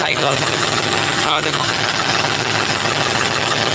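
John Deere tractor's diesel engine idling steadily, heard from the driver's seat.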